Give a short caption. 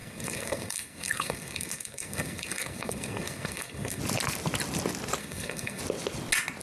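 Cooked mala crayfish being cracked and peeled by hand, with chewing: irregular sharp cracks and clicks of shell.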